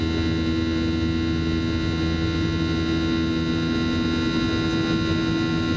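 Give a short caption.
Boeing 737-800 CFM56-7B turbofan engines heard from inside the cabin during the climb after takeoff: a steady loud drone with a deep hum and several fixed whining tones above it.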